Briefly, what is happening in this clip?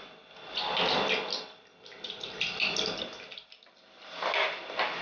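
Milk pouring from a carton into a plastic mixing bowl in a few short runs, with light knocks from the carton being handled.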